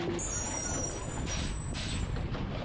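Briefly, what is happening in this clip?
Rear-loader garbage truck at work.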